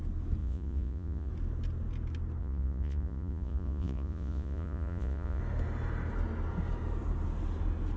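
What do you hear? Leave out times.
Steady low rumble, with rustling and small knocks as a person shifts around on a bed platform inside a car.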